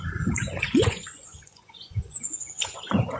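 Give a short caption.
Canoe paddle strokes in calm river water: soft, irregular splashes and drips as the blade dips and lifts.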